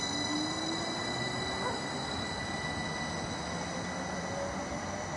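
Class 333 electric multiple unit pulling away and accelerating. Its traction motor whine rises steadily in pitch over the rumble of the wheels on the track, which slowly fades as the train recedes.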